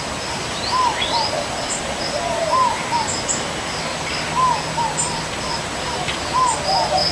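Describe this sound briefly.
Birds calling outdoors with short, repeated chirps and a few higher sweeping notes, over a steady, evenly pulsing insect trill.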